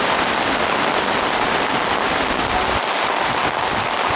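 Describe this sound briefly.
Steady rain falling on leaves and surfaces, an even hiss with no rhythm.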